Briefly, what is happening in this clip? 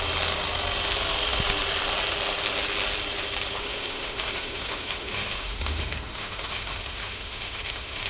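Washing-machine universal motor running at high speed on a microwave oven transformer's output, its brushes sparking and burning at the commutator, giving a steady rattling hiss that slowly gets quieter.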